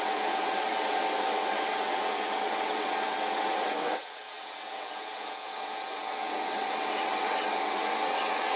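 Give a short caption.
Steady mechanical whine of construction machinery running.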